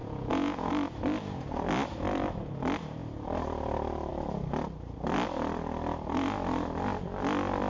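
Dirt bike engine revving up and dropping back again and again, about once a second or so, as it is ridden hard along a rough dirt trail.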